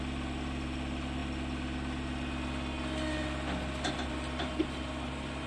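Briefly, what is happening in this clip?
Tracked combine harvester's diesel engine running steadily as the machine drives up to and onto the loading ramps.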